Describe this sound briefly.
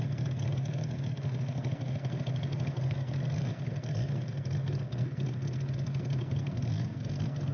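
Moki 250cc five-cylinder radial petrol engine of a quarter-scale Corsair model running steadily at low throttle, its propeller spinning.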